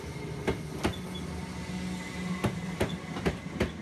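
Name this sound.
train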